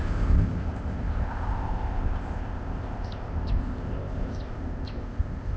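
Outdoor street ambience with a low steady rumble. In the second half a small bird gives about half a dozen short, quick falling chirps.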